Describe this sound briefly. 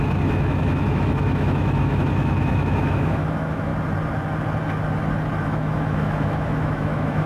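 Heavy vehicle engine running steadily, a low hum with a few steady higher tones.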